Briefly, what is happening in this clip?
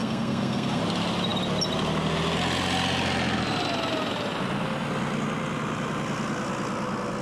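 Leopard 2-based armoured recovery vehicle's diesel engine and tracks running steadily.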